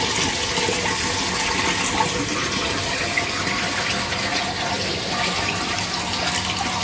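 Water running steadily as a 7,500-litre pond pump pushes water into the filter sump, which is filling.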